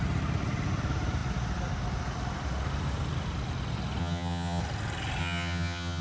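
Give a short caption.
Busy road traffic passing close: heavy trucks and cars running by with a steady low engine rumble that swells as each vehicle goes past.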